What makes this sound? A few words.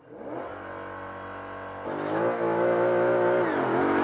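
car exhaust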